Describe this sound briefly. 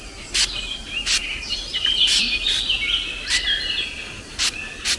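Woodland birds chirping and singing, faint, with scattered sharp ticks and a steady low background noise.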